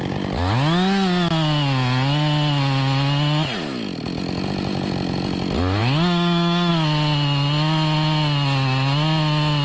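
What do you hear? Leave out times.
Two-stroke chainsaw revved up and held at full throttle in several long runs, its pitch sagging and wavering under load as it cuts into a felled log. It drops off briefly between runs.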